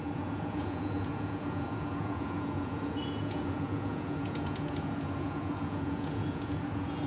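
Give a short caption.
A steady low hum throughout.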